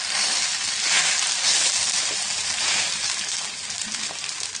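Oil sizzling under a sago thalipeeth frying on a tawa, freshly turned over. The sizzle swells a few times in the first two seconds, then eases a little, with small crackles near the end.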